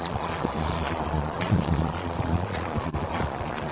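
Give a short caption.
Footsteps of a person walking.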